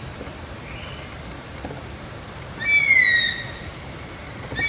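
Bird giving two whistled calls, each under a second, rising briefly and then sliding down in pitch: one about three seconds in, the other near the end. A steady high insect buzz runs underneath.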